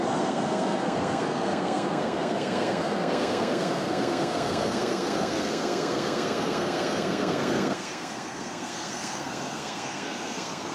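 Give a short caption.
Volcanic fumarole of the Solfatara crater venting steam with a loud, steady hiss.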